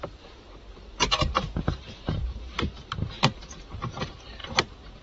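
Irregular light clicks and taps of small metal parts being handled by hand, as a 10mm nut is run onto the thread of an earth-lead stud.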